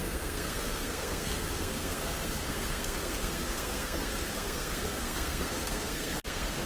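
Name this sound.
rain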